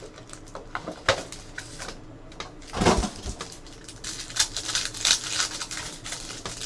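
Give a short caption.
Trading-card packs and cards being handled on a tabletop: irregular sharp clicks and taps.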